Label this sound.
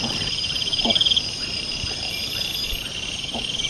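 insects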